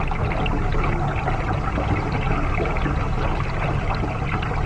Bonaforth Schleuse Kanurutsche
World Listening Day, Bonaforther Schleuse, Kanurutsche, Hydrophone + ZoomH4